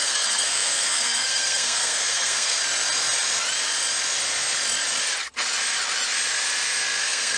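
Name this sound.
power saw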